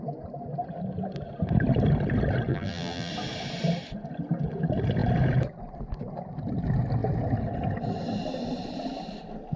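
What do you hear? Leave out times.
Scuba regulator breathing underwater.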